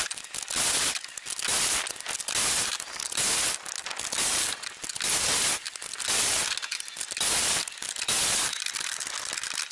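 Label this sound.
circular saw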